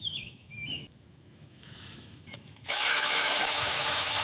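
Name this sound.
power tool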